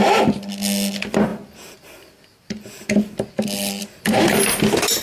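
750-watt corded drill driving an 8 mm screw into a block of hardwood, run in a string of short bursts on the trigger with a brief pause partway through. The motor speeds up and bogs down as the screw binds, and the drill kicks hard against the load.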